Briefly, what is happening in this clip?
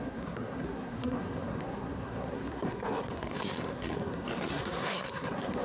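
Honey bees buzzing steadily around an opened, smoked hive, disturbed and in the air. A few brief hisses and clicks break in now and then.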